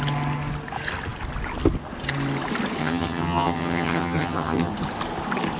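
Kayak paddle strokes on calm water, the blades dipping and pulling along the hull of an Oru Haven folding kayak, with scattered small splashes and knocks.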